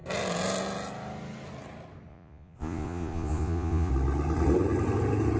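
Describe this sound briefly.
Dodge Challenger Hellcat Redeye's supercharged V8 revving and accelerating, the engine pitch climbing in long rising sweeps several times.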